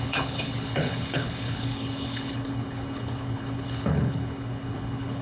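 Aerosol brake cleaner hissing as it is sprayed onto a truck's wheel spindle, with a few light clicks in the first second and a half and one loud thump about four seconds in.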